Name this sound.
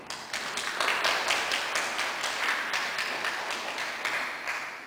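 audience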